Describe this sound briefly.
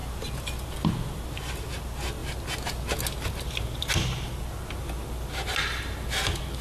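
Scattered metallic clicks, knocks and a scrape as a Yoshimura Alpha T exhaust muffler is slid and twisted onto a motorcycle's mid-pipe by hand.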